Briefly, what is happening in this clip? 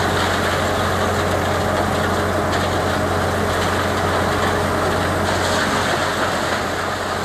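Steady drone of heavy demolition machinery: a high-reach demolition excavator's engine running while it works, with a dust-suppression misting fan running close by. It is a constant low hum with a few steady tones over it and no sharp impacts.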